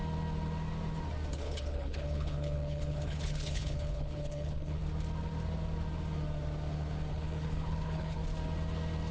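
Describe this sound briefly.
1977 Isuzu Gemini coupe's 1600cc four-cylinder engine, heard from inside the cabin, running hard at steady revs on a gravel rally stage.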